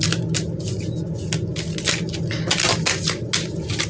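A deck of tarot cards shuffled by hand: quick, irregular clicks and slaps of the cards, coming thicker about three seconds in.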